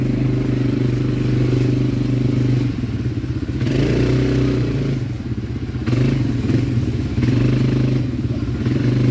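ATV engine idling close by, then revved in short throttle blips several times from about three and a half seconds in, the pitch rising and falling with each.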